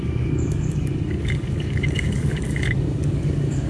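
A low, steady rumble.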